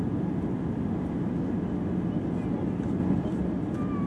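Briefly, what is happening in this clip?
Steady roar of a jet airliner's engines and airflow heard inside the passenger cabin, from a window seat beside the wing.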